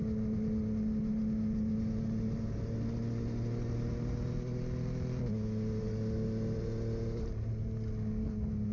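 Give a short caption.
Yamaha MT-09's three-cylinder engine with a Scorpion full-system exhaust, running at steady cruising revs on the move.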